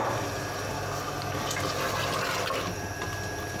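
Water poured from a cup into an aluminium pressure cooker pot of curry, splashing onto the meat and bottle gourd, after a sharp knock at the very start.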